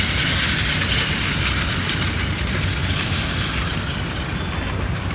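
Steady outdoor city ambience: a low rumble of distant traffic with a higher hiss over it that eases off about three and a half seconds in.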